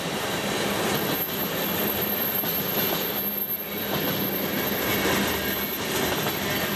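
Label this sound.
freight train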